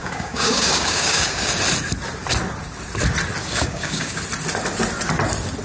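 Young Japanese quail moving about in straw bedding: soft rustling and scattered small taps and scratches, with a louder rustle about half a second in.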